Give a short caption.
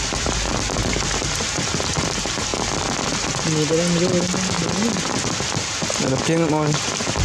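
Steady rain falling on forest leaves, a dense continuous patter of drops.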